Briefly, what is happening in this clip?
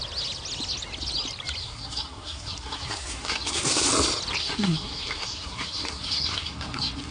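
Birds chirping over a steady low background hum while people eat.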